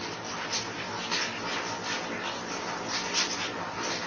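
Soldering iron working on the solder joints of a TV's main circuit board: a run of short, irregular hissing scrapes as the iron is moved over the joints. The iron is desoldering the bulged 1000 µF 35 V filter capacitor that supplies the vertical IC.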